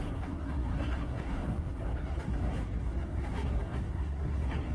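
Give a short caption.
Freight train boxcars rolling past in a steady, loud rumble, with the clicking of wheels over the rail joints.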